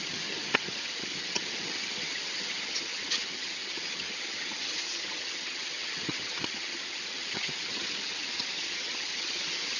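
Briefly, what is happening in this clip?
Lockheed Martin HC-130J's four Rolls-Royce AE 2100 turboprops running as the aircraft taxis.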